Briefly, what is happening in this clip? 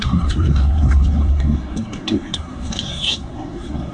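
Close-up eating sounds: fingers working food on a steel tray and the mouth biting and chewing, heard as scattered small clicks and smacks.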